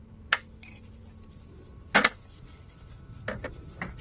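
Steel adjustable-wrench parts set down in a metal baking tray of oil, knocking against the tray: a sharp clack about half a second in, a louder double clack about two seconds in, then a few lighter taps near the end.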